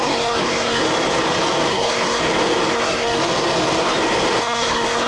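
Two-colour automatic glass cup and bottle screen printer running: a loud, steady mechanical noise without any distinct rhythm.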